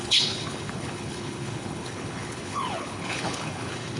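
A baby macaque gives one short, high squeak about a third of a second in. Near three seconds a faint, short falling call follows, over a low steady background hiss.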